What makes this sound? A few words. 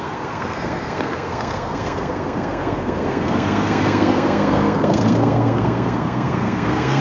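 vehicle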